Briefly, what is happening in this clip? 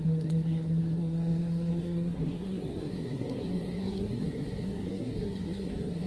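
Jet airliner's turbofan engine heard from inside the cabin over the wing as the plane taxis on the runway before take-off: a steady low drone and hum.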